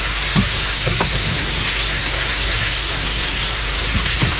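Steady rush of splashing water as brown trout are tipped and netted from a stocking truck's tank into the fishery, over a low steady hum, with a few short knocks.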